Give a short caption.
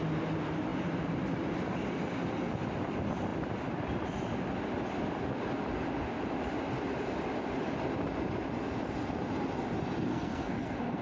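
Intercity passenger carriages rolling past at low speed as the train pulls out: a steady rumble of wheels on rails that slowly fades.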